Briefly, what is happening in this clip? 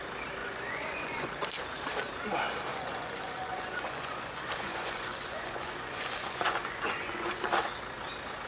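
Scattered clicks and knocks of hand work up under a car.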